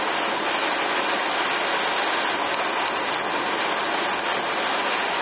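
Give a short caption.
Steady driving noise of a car on the road, the engine and tyres running evenly, with a strong high hiss on top.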